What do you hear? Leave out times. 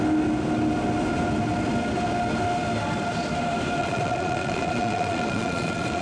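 ICE 3M high-speed electric train pulling out past the platform: the rolling noise of its cars with a steady whine at several fixed pitches from its electric drive, and occasional faint clicks from the wheels.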